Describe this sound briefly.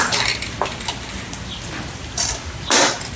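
Manual wheelchair being rolled and positioned, with a few faint, sharp clicks and knocks.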